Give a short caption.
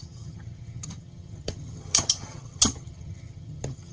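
Clicks, taps and knocks of small toy engines being handled and set down on a plastic train playset.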